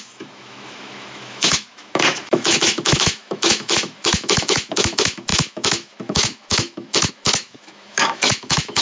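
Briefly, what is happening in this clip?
Pneumatic brad nailer firing into pine slats.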